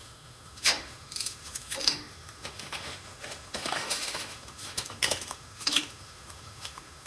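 Kitchen clatter: dishes and utensils knocked and set down, in irregular clicks and short rattles.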